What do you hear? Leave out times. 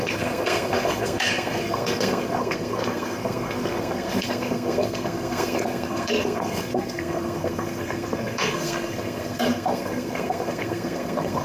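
Pork and potato stew simmering in an open stainless steel pot.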